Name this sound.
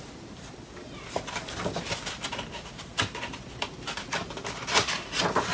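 book pages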